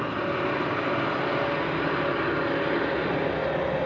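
Heavy truck's diesel engine running steadily, a constant drone with a held hum.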